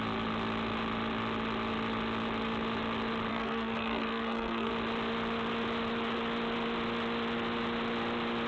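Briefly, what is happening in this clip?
Engine of a road vehicle cruising at steady speed on an open road: a loud, continuous drone that holds a nearly constant pitch, over a steady rush of noise.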